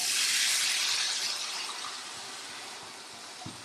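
Water poured from a vessel into a hot kadai of frying curry: a sudden loud hiss as it lands, fading slowly over the next few seconds.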